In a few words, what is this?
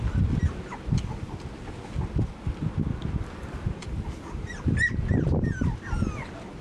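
puppy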